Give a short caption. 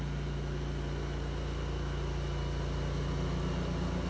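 Cub Cadet 106 garden tractor's single-cylinder Kohler engine running steadily while the tractor mows grass.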